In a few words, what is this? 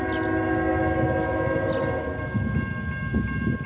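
train horn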